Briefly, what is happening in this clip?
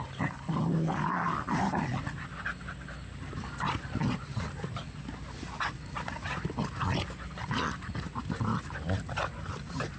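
Beagles and a boxer growling in play as they wrestle over toys, in repeated short bursts.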